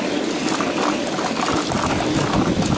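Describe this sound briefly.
Mountain bike rolling fast on a sandy dirt track: steady tyre noise with many small clicks and rattles from the bike jolting over bumps, and wind on the microphone.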